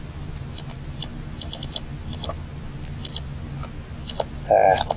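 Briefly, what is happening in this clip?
Computer mouse buttons clicking, in single clicks and quick runs of two or three.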